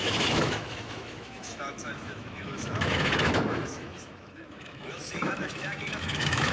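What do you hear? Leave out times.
A four-man bobsled's steel runners rushing over the ice track at speed.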